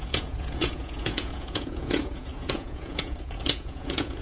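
Two Beyblade Burst tops, Guilty Longinus and Brave Valkyrie, spinning in a plastic stadium and clacking against each other, with sharp irregular hits about three or four times a second.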